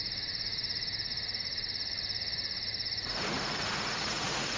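Crickets chirping in a steady, fast, high-pitched trill. A soft rushing noise swells and fades about three and a half seconds in.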